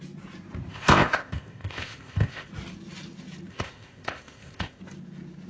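Small handling noises: a short rustle about half a second in, then a few faint clicks and taps, over a steady low hum.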